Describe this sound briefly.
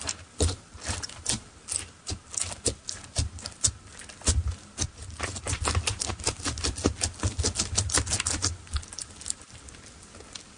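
Fingers poking and pressing crunchy blue slime, making a fast, irregular run of sticky clicks and pops.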